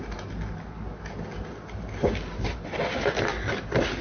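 Scissors snipping through a large printed paper piece, several short separate cuts in the second half with light paper rustling.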